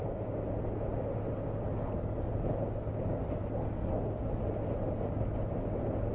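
Honda Fireblade inline-four motorcycle engine cruising at a steady speed, its note holding level under steady wind and road noise.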